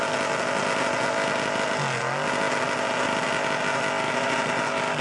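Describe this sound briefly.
Small pickup truck doing a burnout: its engine held at high revs while the rear tires spin on the pavement, the revs dipping briefly and climbing back again several times.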